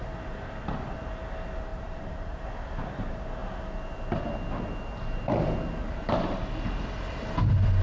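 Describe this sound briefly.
Padel rally.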